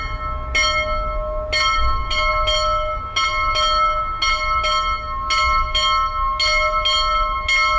vianden, chapell, bells
At the Place de Resistance behind a small and old chapell. The bell of the chapell kindly played by Dechant Feltes on a warm summer afternoon. Car traffic and people talking in the distance.
Vianden, Kapelle, Glocken
Auf dem Place de la Resistance hinter einer kleinen alten Kapelle. Die Glocke der Kapelle freundlicherweise geläutet von Dechant Feltes an einem warmen Sommernachmittag. Autoverkehr und Menschen, die in der Ferne sprechen.
Vianden, chapelle, cloches
Sur la Place de la Résistance, derrière une vieille et petite chapelle. La cloche de la chapelle, aimablement actionnée par Dechant Feltes, un chaud après-midi d’été. Le trafic automobile et des personnes qui parlent au loin.
Project - Klangraum Our - topographic field recordings, sound objects and social ambiences
Vianden, Luxembourg, 9 August 2011